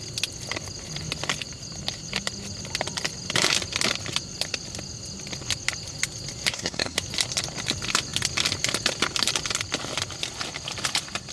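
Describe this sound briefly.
Insects chirping steadily in a high, continuous drone, with frequent crackling clicks scattered throughout.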